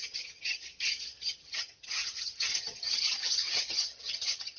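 Scissors cutting open a thin plastic mailer bag: faint, irregular crisp snips with the plastic crinkling.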